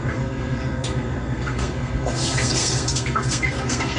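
Kitchen counter handling: a few light clicks and a short hiss about halfway through, over a steady low hum.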